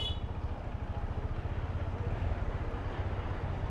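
Motorcycle engine running at low speed, a steady low rumble close to the microphone. A short high beep sounds right at the start.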